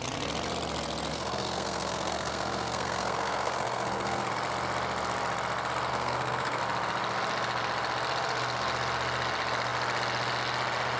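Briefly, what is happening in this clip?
Supercharged V8 of a blown Mustang drag car running loud at high revs during a burnout.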